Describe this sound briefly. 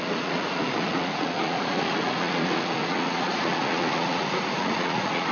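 São Paulo Metro train running along the track, a steady noise of steel wheels rolling on the rails.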